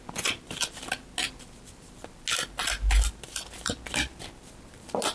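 Tarot cards being shuffled and handled: a run of short, irregular card flicks and slides, with a dull knock of the deck near the middle.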